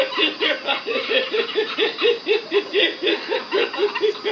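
A man laughing hard in a long, rapid run of short high-pitched 'ha' pulses, about five a second, each dipping slightly in pitch, stopping abruptly near the end.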